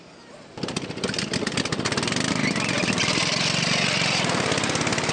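Racing ride-on lawn mower's small petrol engine running hard close by, with a fast, even firing rhythm. It comes in about a second in, grows louder for a couple of seconds, then eases a little near the end.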